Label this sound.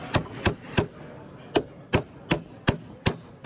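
hammer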